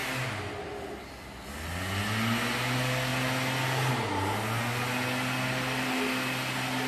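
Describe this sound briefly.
Mantled howler monkeys roaring: long, deep, droning calls held at a steady low pitch.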